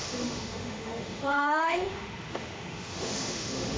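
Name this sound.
human voice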